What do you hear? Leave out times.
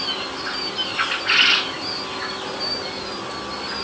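A brood of quail chicks peeping.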